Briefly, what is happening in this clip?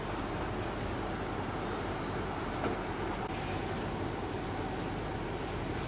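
Steady rumble of engines and machinery around a container ship at the quayside, with a few faint knocks.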